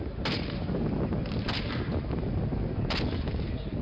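Rifles firing single blank shots: three sharp cracks about a second and a half apart, over a steady low background rumble.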